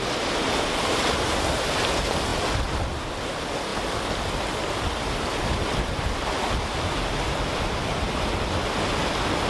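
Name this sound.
ocean surf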